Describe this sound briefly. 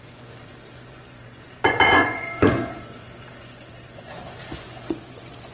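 Irregular knocks and clatter of plastic spice containers and kitchen utensils being handled.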